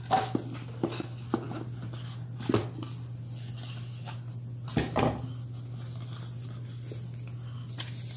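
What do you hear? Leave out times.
A cardboard retail box being opened and its packaging handled by hand: scattered taps, knocks and rustles.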